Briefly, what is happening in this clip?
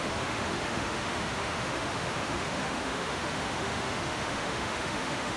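A crowd clapping their hands in sustained, dense applause that holds steady throughout.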